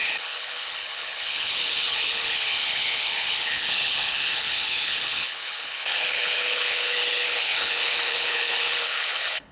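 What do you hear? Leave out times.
Angle grinder grinding the steel frame tubing of a motorcycle.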